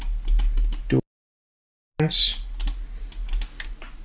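Computer keyboard typing and mouse clicks, scattered irregular clicks. The sound cuts out completely for about a second in the middle.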